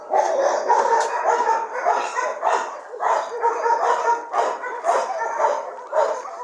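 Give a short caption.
Many dogs barking at once: a dense, continuous chorus of overlapping barks.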